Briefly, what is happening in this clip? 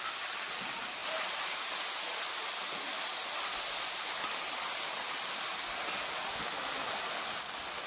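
Onions, green chillies and freshly poured sauce sizzling steadily in hot oil in a wok.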